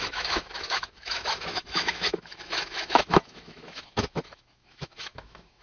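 Scraping and prying at the end cap of a long plastic shipping tube to get it open, with a few sharp knocks in the second half as it is worked loose.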